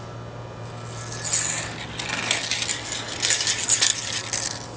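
Steel tape measure blade retracting into its case: a metallic rattling and clicking from about a second in until near the end, loudest at the start.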